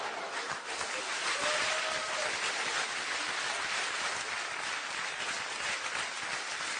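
Audience applauding after a stand-up punchline, a steady clapping that carries on through the whole stretch.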